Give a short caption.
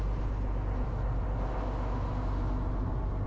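Boat engine running at a steady pace, a constant low drone under a rush of wind and water noise.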